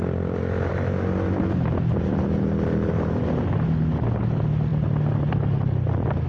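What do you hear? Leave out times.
Honda CBR150R's single-cylinder four-stroke engine running while the bike is ridden, heard from the rider's seat, with wind and road noise.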